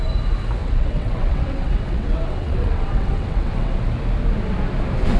in the MRT entrance, Rainy streets, Sony PCM D50 + Soundman OKM II
Taipei City, Taiwan, 30 September 2013, ~18:00